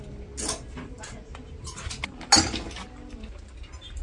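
Indoor shop background with a low hum and a few sharp knocks and clatters of handled goods, the loudest about two and a half seconds in.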